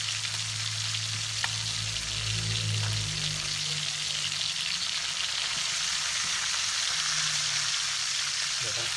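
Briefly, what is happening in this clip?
Lizardfish pieces frying in shallow oil in a pan, sizzling steadily.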